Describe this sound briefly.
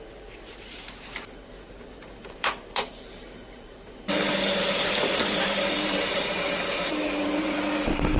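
Laundry being pushed into a front-loading washing machine.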